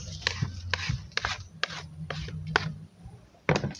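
Wooden stick and plastic scoop turning and pressing soft eba (garri dough) in a plastic bowl: short scrapes and knocks about twice a second, then a pause and one sharper knock about three and a half seconds in.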